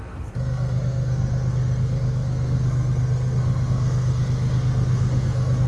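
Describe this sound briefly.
Diesel freight locomotive approaching with its engine running steadily.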